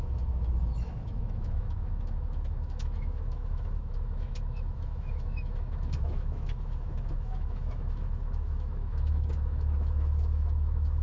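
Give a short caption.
Scania R143E500's 14-litre V8 diesel engine running at low speed, heard from inside the cab, its note rising and falling a few times as the truck is driven.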